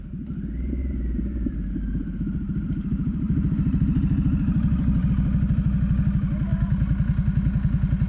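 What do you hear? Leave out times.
Harley-Davidson Pan America's Revolution Max V-twin, breathing through a Toce slip-on race pipe with no muffler baffle box, passing at speed.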